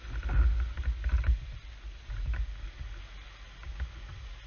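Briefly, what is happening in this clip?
Water slapping and sloshing around a fishing kayak.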